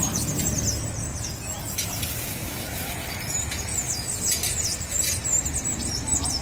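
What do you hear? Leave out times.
A flock of birds roosting in a tree, many chirping and singing at once in a dense run of quick, high chirps, over a steady low background rumble.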